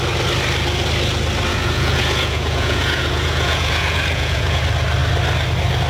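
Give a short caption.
Diesel-electric locomotive engine of a loaded BNSF coal train running: a steady low drone with a hiss above it.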